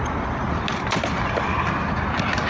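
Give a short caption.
Skateboard wheels rolling on concrete with a few sharp clacks of the board.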